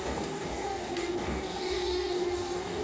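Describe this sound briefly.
Fairground ghost-train car rolling along its track, a steady rattling rumble from the wheels and rails.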